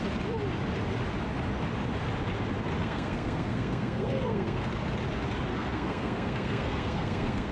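Vintage Skid fairground ride running, heard from a rider's seat: a steady, loud rumble and rush of noise, with a short rising-and-falling tone about three and a half seconds in.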